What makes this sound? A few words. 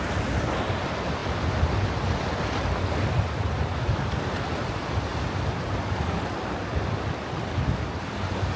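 ocean waves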